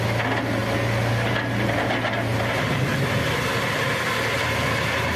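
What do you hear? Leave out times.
Truck-mounted borewell drilling rig running, its engine and drilling machinery making a loud, continuous mechanical noise.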